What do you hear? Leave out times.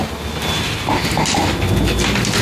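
Dogs moving about close by.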